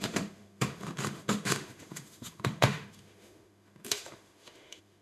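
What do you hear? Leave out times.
Hands working a plastic flashlight battery-pack casing.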